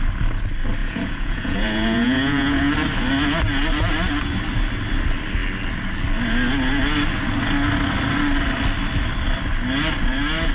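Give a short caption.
Motocross bike engine running hard, its pitch rising again and again as the throttle opens and the gears change, picked up by an onboard GoPro along with a steady rush of noise.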